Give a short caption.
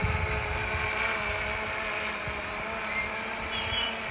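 DJI Phantom 4 quadcopter's motors and propellers buzzing in flight, a steady whine of several tones that grows slightly fainter as it climbs away.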